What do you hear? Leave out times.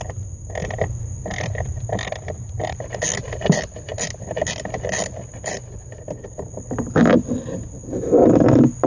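Screwdriver backing out the top mounting bolt of a heat door actuator.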